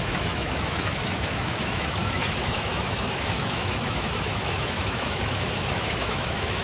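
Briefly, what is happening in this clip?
Steady summer rain falling on a wooden deck and leafy trees: an even hiss with individual drops ticking here and there.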